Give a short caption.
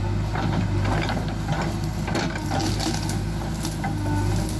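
JCB 3DX backhoe loader's four-cylinder diesel engine running steadily under load, with irregular sharp cracks and snaps of branches and brush breaking as the backhoe bucket tears through scrub.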